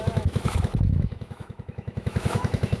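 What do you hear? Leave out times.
A small engine running steadily with a fast, even beat.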